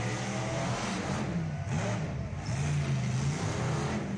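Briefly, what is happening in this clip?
Monster truck engine revving hard, its pitch rising and falling again and again, with a heavy rush of noise throughout.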